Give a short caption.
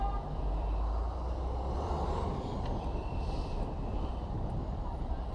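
Dense city street traffic heard from among the vehicles: a steady, loud rumble of engines and road noise from cars, taxis, trucks and buses.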